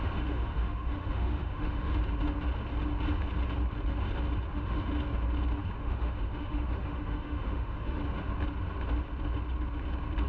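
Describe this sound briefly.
Motorcycle engine running at a steady cruise while riding, with wind rushing over the microphone.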